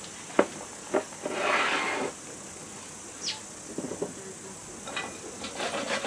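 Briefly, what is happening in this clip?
Metal box grater rasping in rapid, even strokes as food is grated on it into a glass bowl.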